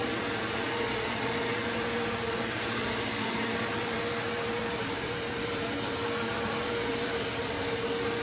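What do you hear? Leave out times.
Upright bagless vacuum cleaner running steadily over a carpet rug, its motor hum dipping briefly in pitch a few times.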